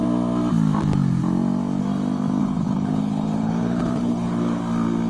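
Tuned Vespa drag-racing scooter's engine, about 200cc, running at low, steady revs while creeping through stop-and-go traffic; the pitch dips and picks back up about a second in.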